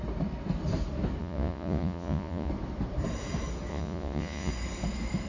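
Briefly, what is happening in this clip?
Class 319 electric multiple unit running past.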